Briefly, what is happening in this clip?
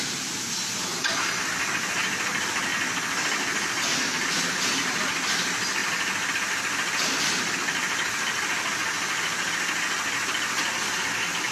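Automatic square-can seaming machine running, its four-roller seaming head sealing tinplate cans. A steady machine hum.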